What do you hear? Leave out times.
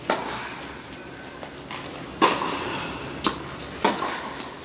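Tennis rally on an indoor hard court.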